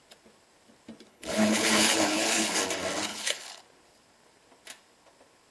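Homemade electric lock pick, an electric shaver driving a hacksaw-blade pick, buzzing loudly for about two and a half seconds as it vibrates the key pins of a low-security pin-tumbler lock, knocking the driver pins up toward the shear line. A few light metallic clicks from the lock and tension wrench come before and after the buzz.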